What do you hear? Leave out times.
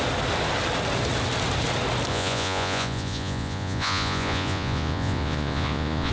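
Garden hose spray nozzle spraying water onto a coated car hood panel.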